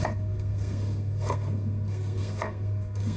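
Kitchen knife slicing a cucumber into thin rounds on a bamboo cutting board: four crisp knocks of the blade meeting the board, about one a second.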